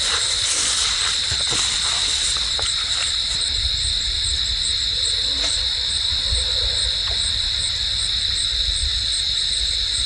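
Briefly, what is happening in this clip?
Steady high-pitched insect chorus, one even trill that runs unbroken.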